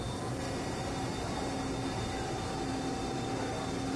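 Steady machinery hum with a few constant tones running through it, from powered-up equipment and ventilation on a factory floor.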